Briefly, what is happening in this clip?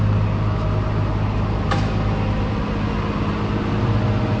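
Komatsu PC210LC-11 excavator's six-cylinder diesel engine idling with a steady low rumble.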